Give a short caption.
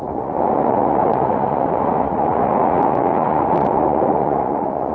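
Wind rushing over the camera microphone in the airflow of a paraglider launch and flight.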